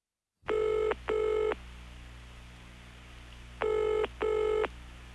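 A telephone ringing in the British double-ring pattern: two short rings, a pause of about two seconds, then two more, over a steady low hum. It cuts off suddenly just before the end.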